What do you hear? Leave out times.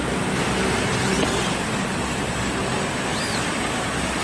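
Profile sanding machine running in a workshop.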